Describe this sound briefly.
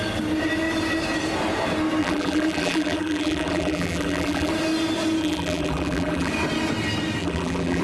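Double-stack intermodal freight cars rolling past close by at a steady speed. The wheels run on the rails with a steady whining tone over the rolling noise.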